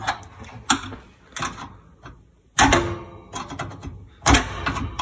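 Screwdriver prying at the metal door-hinge locking tabs of a Jenn-Air wall oven: a series of sharp metal clicks and scrapes, the loudest about three seconds in and near the end, one with a brief metallic ring.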